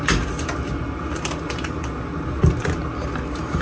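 Light clicks and crinkling of a plastic bag as whole spices are handled, with a sharp click about a third of a second in and a louder knock a little past halfway.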